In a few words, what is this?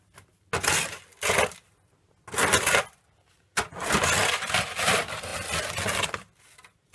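snow shovel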